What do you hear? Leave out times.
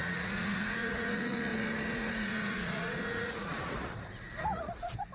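Ski-Doo Mach 1 snowmobile's two-stroke engine running at speed under the rider.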